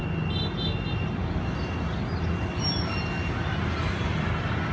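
Steady low rumble of distant city traffic, with a few faint high chirps about half a second in.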